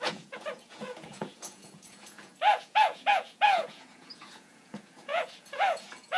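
Small dog yipping: short high-pitched barks in quick runs of three or four while it play-attacks a foot.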